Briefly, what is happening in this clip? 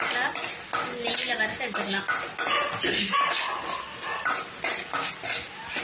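A metal spoon scraping and clinking against an aluminium kadai while stirring coconut pieces frying in ghee: rapid, irregular scrapes and knocks.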